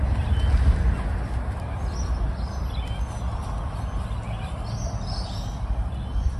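Steady low background rumble with faint, short bird chirps scattered through the second half.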